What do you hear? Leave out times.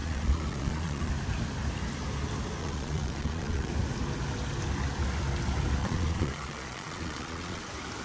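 Wind rumbling unevenly on a phone microphone over a steady hiss.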